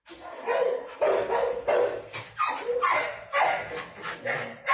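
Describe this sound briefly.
Dogs in a shelter kennel barking repeatedly.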